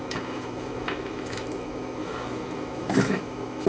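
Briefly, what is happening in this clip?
Scattered small clicks and taps of an amplifier's parts being handled and fitted back together.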